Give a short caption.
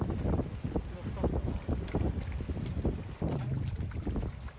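Wind buffeting the microphone and water rushing past a small anglers' ferry boat under way.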